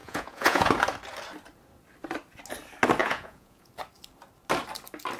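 Cardboard and plastic packaging of a gaming mouse being handled and opened: a few separate short rustling, scraping bursts with quieter gaps between them.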